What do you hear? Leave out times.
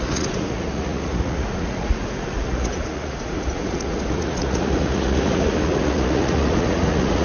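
Ocean surf washing and breaking over lava rocks in a steady rush, with wind rumbling on the microphone. A few faint clicks come through now and then.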